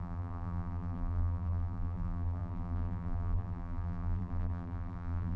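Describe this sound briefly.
Steady low rumble of wind on the action camera's microphone and bicycle tyres on the road while riding a vintage Peugeot UJ-10 ten-speed.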